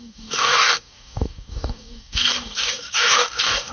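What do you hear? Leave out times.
Hand milking of a cow.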